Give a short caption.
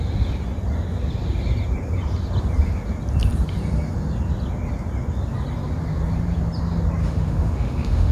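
Outdoor background: a steady low rumble with small birds chirping.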